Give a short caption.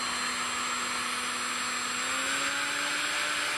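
Small 3D-printed electric ducted fan (EDF) running steadily.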